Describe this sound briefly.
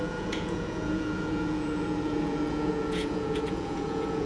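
Diesel railcar running, a steady drone with tones that slowly drift in pitch, with water running from a push-button tap into a stainless steel basin underneath.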